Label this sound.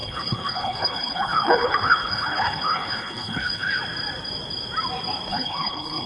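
dog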